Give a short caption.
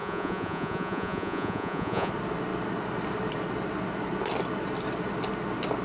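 Loose plastic Lego bricks clicking and clattering as a hand sifts through a pile of pieces, in scattered clicks over a steady background hum.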